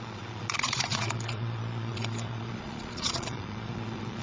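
A hard taco shell crunching as it is bitten into: a burst of crackling crunches about a second in, then a few shorter crunches as it is chewed.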